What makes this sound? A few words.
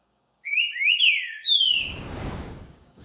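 songbird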